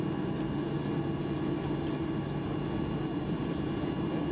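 Jet airliner's engines running steadily, heard from inside the passenger cabin as the aircraft rolls along the taxiway. The noise holds one even pitch with no spool-up.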